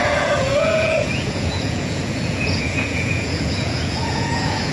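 A rooster crowing faintly once, the call ending about a second in, followed by a few faint short calls over quiet outdoor background noise.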